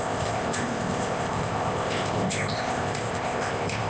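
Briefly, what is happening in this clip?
Cabin noise of a Scania K320UB city bus with a Volgren Optimus body driving along: steady engine and road noise.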